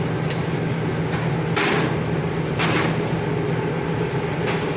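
Steady fan hum of a laminar flow clean bench, with a few short scraping knocks from glass spawn bottles being handled, the loudest about two seconds in and another a second later.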